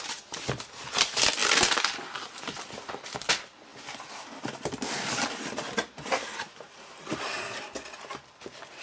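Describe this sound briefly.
Packaging being handled while a CPU cooler is unboxed.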